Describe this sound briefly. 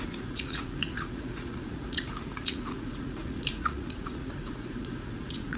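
Crunchy chicharon bitten.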